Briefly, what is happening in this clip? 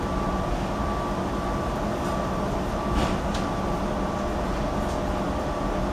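Inside the cabin of a GE Silverliner IV electric railcar as it pulls away from a station stop: a steady electrical hum with a few whining tones over a low rumble.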